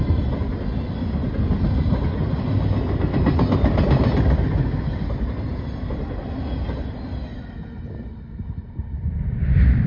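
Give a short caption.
Freight train of covered grain hopper cars rolling past.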